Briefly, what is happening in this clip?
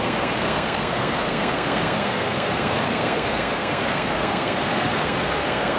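A small waterfall pouring down a rock face and cascading over boulders, a loud, steady rush of water.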